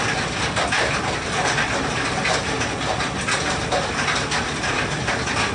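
Rain and sleet falling on a tin roof: a steady hiss with many irregular sharp ticks as drops and ice pellets strike the metal.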